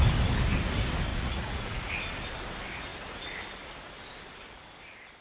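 Steady rain hiss with a few faint chirps, fading out gradually to nothing.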